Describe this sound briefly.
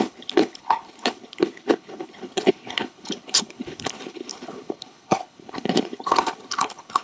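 Close-miked chewing and crunching of cookies, with many irregular crisp crunches over wet chewing.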